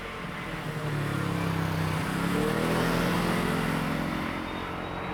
Near the airport, The plane landed, The plane was flying through, Zoom H2n MS+XY